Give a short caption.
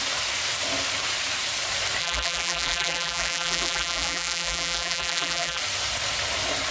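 Yardlong beans, potato and spiny gourd pieces sizzling in hot oil in a wok: a steady, loud frying hiss, with a spatula stirring the vegetables.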